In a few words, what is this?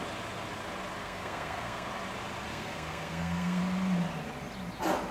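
vehicle engine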